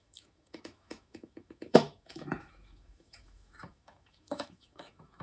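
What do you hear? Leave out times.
Sounds of eating: spoons clinking and scraping on a plate and a metal bowl, with chewing, heard as a series of short clicks and knocks.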